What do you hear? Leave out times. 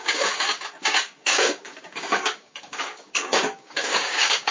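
Metal robot-costume legs clanking and rattling with each step as they are walked across a concrete floor: the metal tube legs, knee joints and bowl-shaped metal feet knocking.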